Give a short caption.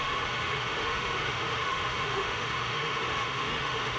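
Electric kitchen mixer running steadily while beating cookie dough.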